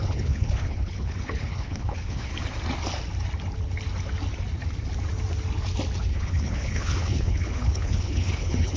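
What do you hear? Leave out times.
Wind buffeting the microphone with a steady low rumble, and water lapping around a floating kayak with a few light knocks.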